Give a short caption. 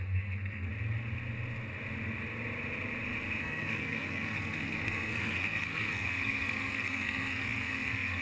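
BMW 530d car on the move: a steady engine drone with road and wind noise, muffled by the GoPro's closed waterproof housing. The engine note rises and falls several times as the throttle changes.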